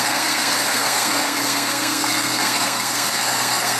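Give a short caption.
1996 Biogrind/CMI 175 horizontal grinder running on its diesel engine, a steady engine drone.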